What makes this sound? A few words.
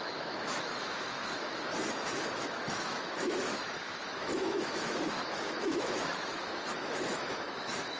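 wind noise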